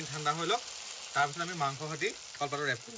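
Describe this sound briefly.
Onion and tomato masala frying in oil in a kadai.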